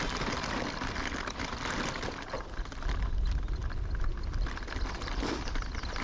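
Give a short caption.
A loaded touring bicycle ridden over rough, sandy off-road trail.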